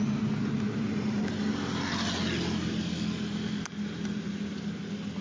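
Steady low hum of a motor vehicle's engine running, easing off slightly in the second half, with one sharp click about three and a half seconds in.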